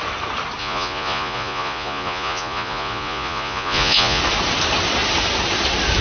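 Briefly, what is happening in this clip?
Steady rain.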